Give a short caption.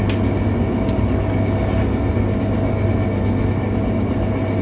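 Steady machine hum and fan noise of a takeaway kitchen's equipment.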